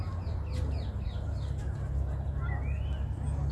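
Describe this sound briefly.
Small songbirds singing in the trees around a pond: a quick run of short repeated high notes early on.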